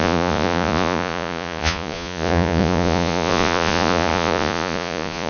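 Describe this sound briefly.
A loud rushing noise, like wind or surf, that swells and eases several times.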